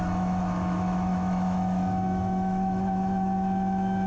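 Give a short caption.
BMW E36 Compact race car's 1.9-litre engine heard from inside the stripped, caged cabin, running hard at high, nearly steady revs that creep slowly upward.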